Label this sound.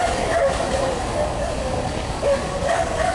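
dog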